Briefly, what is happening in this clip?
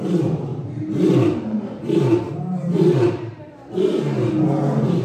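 Lion roaring: a long run of deep, repeated roars, each call falling in pitch, with two short breaks.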